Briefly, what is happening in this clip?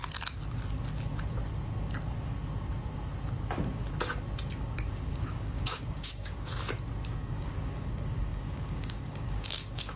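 Cooked crab shell cracking and snapping as the legs and body are pulled apart and bitten into.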